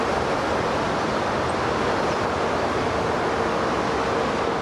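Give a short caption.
Steady rushing outdoor background noise with a few faint, short, high chirps of small garden birds.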